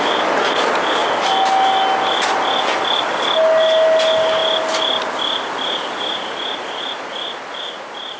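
A cricket chirping in an even rhythm, about three chirps a second, over a rushing background noise that slowly fades away.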